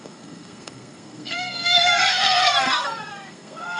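A squawk from an Angry Birds plush toy's sound chip, starting about one and a half seconds in: one high, falling cry lasting about two seconds.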